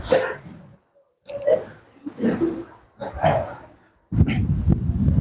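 A man's short breathy vocal sounds, like coughs or muttered breaths, in irregular bursts about a second apart, with a longer, denser one near the end.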